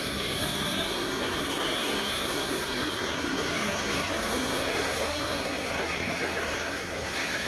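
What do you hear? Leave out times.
Diesel tractor engines running steadily while chained tractors pull a stuck tractor-trolley.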